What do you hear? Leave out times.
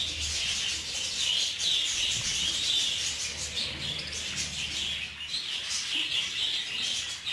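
A flock of budgerigars chattering and chirping steadily as they feed, many short overlapping calls with no pause.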